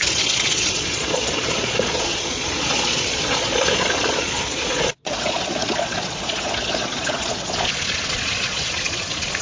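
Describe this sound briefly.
Water running from an outdoor tap and splashing into a concrete basin as rice is rinsed, in stretches that grow louder and softer.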